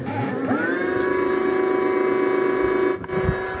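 Brushless outrunner motor driven by an ESC spinning up: a whine that rises in pitch about 0.5 s in, then holds steady and drops away about three seconds in.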